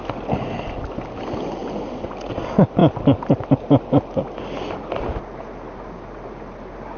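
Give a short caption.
Steady rush of river current.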